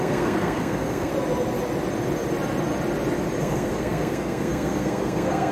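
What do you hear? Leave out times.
Train rumbling steadily, with a faint thin high whine above it.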